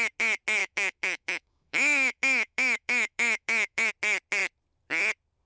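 Mouth-blown mallard duck call giving a hail-style sequence: a run of quacks that speed up and shorten, then after a short pause a longer quack opening a second descending run, and one more single quack near the end.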